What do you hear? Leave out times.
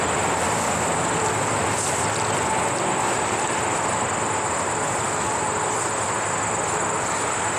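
Steady high-pitched trill of insects over a constant background hiss.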